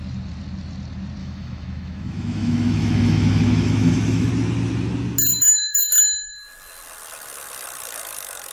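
A tractor engine runs with a steady low drone that swells a few seconds in, then cuts off. A bicycle bell then rings twice in quick succession, followed by a soft even hiss that fades away near the end.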